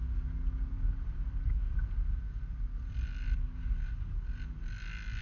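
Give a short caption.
2013 Subaru Outback driving over sand dunes, heard from inside the cabin: a loud, steady low rumble of engine and tyres.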